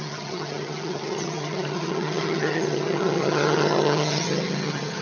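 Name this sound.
vehicle engine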